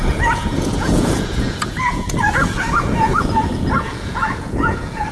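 A hunting dog baying at a wild boar: a steady string of short, high yelping barks, about two a second.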